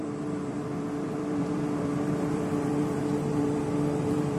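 Steady machine hum over an even hiss, holding two constant low tones without change.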